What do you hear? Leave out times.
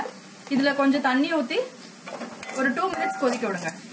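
Thick masala gravy sizzling in a hot kadai as it is stirred, a steady frying hiss.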